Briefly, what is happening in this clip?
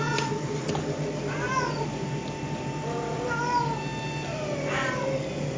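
A cat meowing repeatedly.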